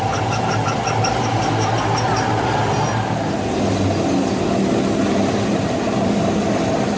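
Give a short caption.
Steady machine drone with rapid short, high scratching ticks over it for most of the stretch.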